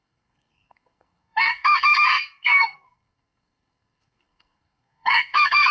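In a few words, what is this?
junglefowl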